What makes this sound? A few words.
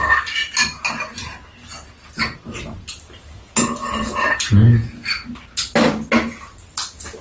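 spoon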